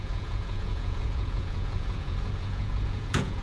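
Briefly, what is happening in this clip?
Truck engine idling steadily.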